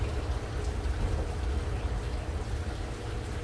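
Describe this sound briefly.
Water from a vertical aquaponics tower system trickling and splashing steadily into its grow bed and tank, a rain-like patter.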